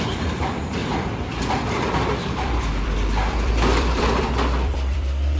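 Diesel box truck driving slowly off a ferry's steel ramp close by, its tyres clanking over the steel plates of the ramp. A deep engine drone swells about two seconds in as the truck passes.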